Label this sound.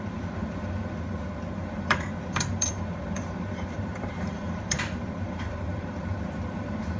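spoon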